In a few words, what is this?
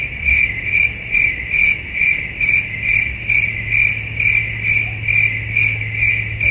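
cricket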